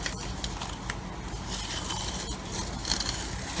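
Tamiya masking tape being peeled slowly off the painted plastic of a model rocket stage. It makes a faint crackle with a few small clicks.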